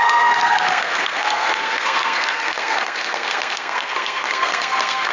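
Audience applauding, with a few voices cheering.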